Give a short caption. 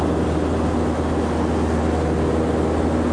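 Steady drone of a Piper light airplane's piston engine and propeller, heard from inside the cabin in flight.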